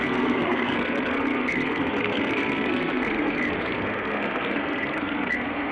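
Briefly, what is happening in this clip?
Blue Bird trolley-style bus passing close by, its engine running.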